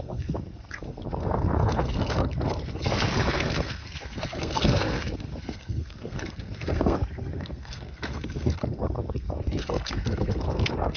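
Wind buffeting the microphone in irregular gusts over water washing in and out of a crack between seawall blocks.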